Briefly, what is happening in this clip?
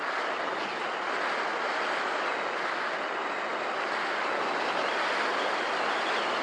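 Airflow rushing over the microphone of a camera riding on an Easyglider Pro RC glider in flight, a steady noisy rush.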